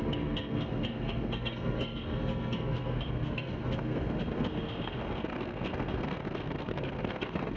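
Engine of a 22 ft Hydra-Sports boat running steadily under way, with wind on the microphone. A run of light ticks, about three a second, sits over it in the first half.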